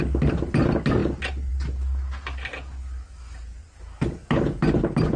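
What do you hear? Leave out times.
A mallet knocking repeatedly on a drift held against the shaft in a K750 motorcycle engine's front cover, tapping a lip seal into place.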